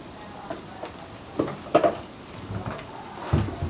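An omelet sizzling steadily in a nonstick frying pan over a gas flame as it finishes cooking on its second side. A few short knocks come through the middle; the loudest is about two seconds in.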